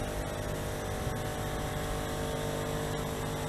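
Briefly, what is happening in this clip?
A steady low electrical hum.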